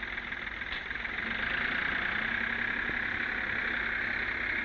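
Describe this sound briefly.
Ford Major 4000 tractor engine running while the tractor works with a front-end loader.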